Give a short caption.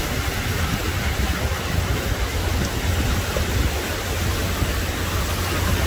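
Small waves breaking and washing up on a sandy beach: a steady hiss of surf over a low rumble.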